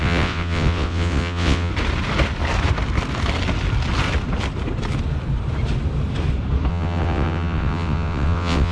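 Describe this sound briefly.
Tracked excavator with a grab crushing fiberglass boat hulls: dense cracking and splintering over the steady low rumble of its diesel engine.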